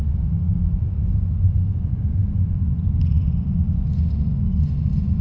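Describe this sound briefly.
Wind buffeting the microphone, a steady rough low rumble that rises and falls irregularly.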